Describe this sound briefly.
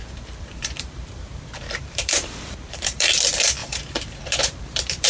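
Toy-capsule wrapping crinkling and hard plastic clicking as the last layer of wrap is peeled off and the capsule handled.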